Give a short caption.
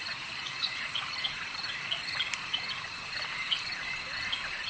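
Night chorus of crickets and frogs: a steady high chirring with short chirps repeating throughout.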